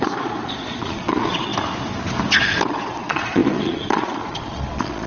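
Tennis doubles rally on a hard court: sharp pops of the ball off the rackets and the court, about seven strokes roughly a second apart.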